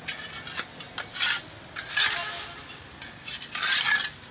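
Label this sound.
scraping tool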